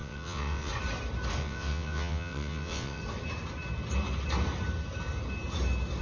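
Intermodal freight train of highway trailers on spine flatcars rolling past: a steady low rumble of wheels on rail with irregular clicks over the rail joints and a thin, steady high-pitched tone running through it.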